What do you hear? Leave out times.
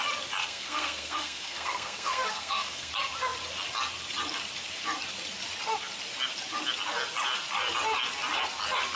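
A flock of American flamingos honking.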